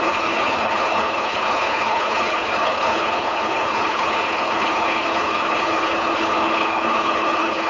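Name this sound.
bandsaw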